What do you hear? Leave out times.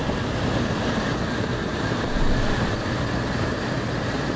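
Waco YMF biplane's radial engine running steadily, heard from the open cockpit with rushing wind.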